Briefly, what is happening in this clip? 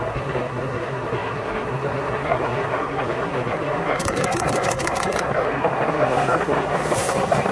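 SY-class 2-8-2 steam locomotive hauling a passenger train under steam, its running sound growing steadily louder as it approaches.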